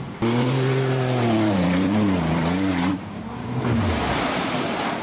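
A 1989 Caravan minivan's engine running hard at full throttle, its pitch wavering, as it speeds down the hill. Near the end the engine fades into a rush of noise as the van plunges into the lake.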